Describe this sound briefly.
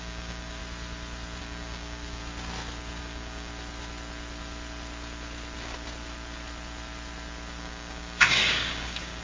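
Steady electrical mains hum.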